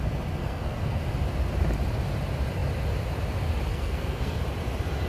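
A steady low rumble of outdoor background noise, with no distinct single sound standing out.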